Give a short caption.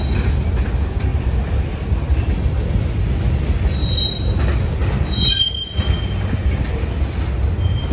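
Freight train of autorack cars rolling past: a steady low rumble of wheels on rail, with short high-pitched wheel squeals breaking in several times.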